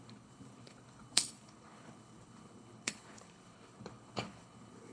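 Small flush cutters snipping off excess component leads on a transistor radio's circuit board: two sharp snips about a second and a half apart, then a couple of lighter clicks.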